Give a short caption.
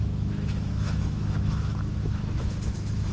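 A small vehicle engine running steadily at a low, even pitch.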